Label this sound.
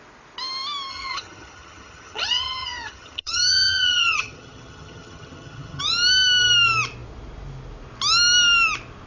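kitten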